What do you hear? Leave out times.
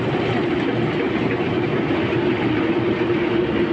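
Zoomlion tracked rice combine harvester running steadily while cutting and threshing paddy: continuous engine and machinery noise with a constant hum, heard close up from the operator's position.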